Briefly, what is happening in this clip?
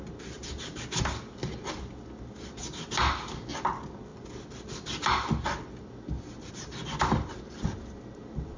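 Kitchen knife cutting a cantaloupe into wedges on a wooden cutting board.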